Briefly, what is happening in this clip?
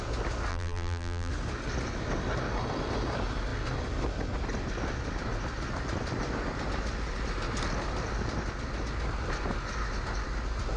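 2011 KTM 300 two-stroke enduro bike being ridden along a rough dirt trail: the engine running under a heavy low rumble, with knocks and rattles from the ground throughout.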